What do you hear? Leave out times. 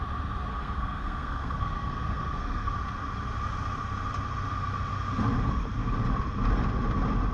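Cessna 152's four-cylinder Lycoming engine and propeller running steadily, heard from inside the cabin, with a steady high whine above the low drone.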